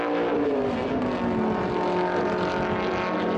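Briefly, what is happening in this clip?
Toyota Supra GT300 race car's 3.4-litre V8 running hard, its pitch climbing and falling again and again, with sudden drops at the gear changes.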